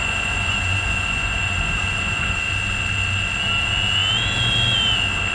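FPV quadcopter's four T-Motor F60 brushless motors arming and spinning up to idle, then a steady high whine from the props. The pitch rises briefly a little past the middle before settling back.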